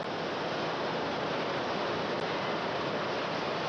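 Steady rushing noise of factory machinery on a shovel plant's shop floor, swelling slightly in the first second and then holding even.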